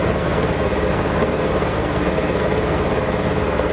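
A boat's engine running steadily while under way, heard from on board, with a fast, even throb.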